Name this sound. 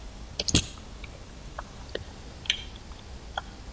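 computer mouse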